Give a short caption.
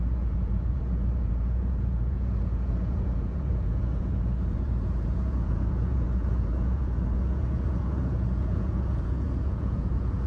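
Steady road and engine rumble inside a car cruising at motorway speed: a deep, even drone with tyre hiss above it, with no change in pace.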